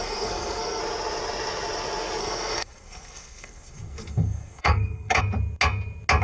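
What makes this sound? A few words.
gas torch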